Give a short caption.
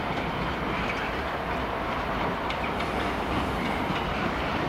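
Freight wagons of a passing train rolling by on steel rails, the rumble growing steadily louder.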